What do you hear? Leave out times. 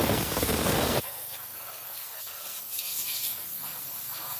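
Compressed-air blow gun hissing in long blasts, blowing dust out of an old amplifier's circuit board and heat sink.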